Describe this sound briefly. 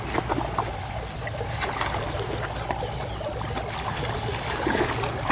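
Shallow water splashing and trickling as a person wades and handles a fine-mesh net fish trap and a cloth bag.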